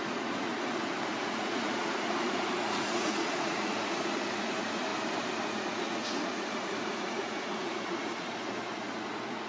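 Seibu 4000 series electric train running past on the track with a steady rumble of wheels on rails, a faint slowly falling whine, and two brief high hisses about three seconds apart.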